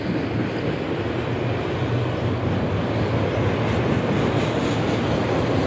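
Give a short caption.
Autorack cars of a CSX freight train rolling past close by: a steady rumble of steel wheels on rail.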